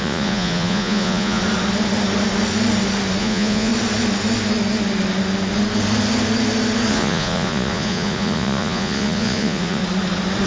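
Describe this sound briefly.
Multicopter's electric motors and propellers heard from on board in flight: a steady buzzing hum whose pitch wavers up and down as the motor speed changes.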